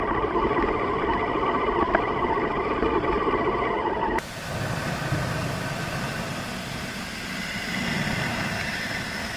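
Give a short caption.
Electric drive of a three-motor tracked RC snowcat running steadily as it crawls through deep snow, a motor and gear whine over track and snow noise, heard up close from a camera on the vehicle.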